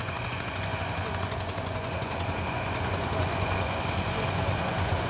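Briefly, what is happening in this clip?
Vintage tractor engine running steadily under load while pulling a plough, a low even rumble with a fine rapid ticking over it.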